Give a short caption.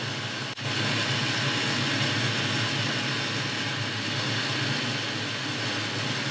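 Boxford metal-turning lathe running under power, its motor and gear train giving a steady hum and whine while the tool takes a light cut on a thin workpiece.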